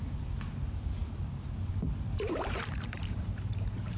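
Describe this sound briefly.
Kayak paddle dipping and splashing, with a few short splashes and drips, over a low steady rumble.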